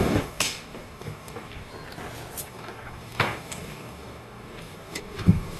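Curtain fabric dropping onto a wooden floor with a short, soft whoosh and thump, followed by a few scattered light clicks and knocks and a low thump near the end.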